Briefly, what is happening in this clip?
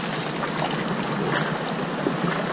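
Calm sea water lapping gently against a rock breakwater, with a few faint ticks.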